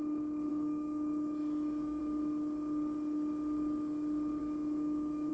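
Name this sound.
lathe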